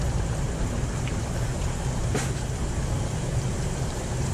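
Hot oil bubbling in an electric deep fryer over a steady low hum, with one short sharp crackle about two and a half seconds in as a battered shrimp goes into the oil.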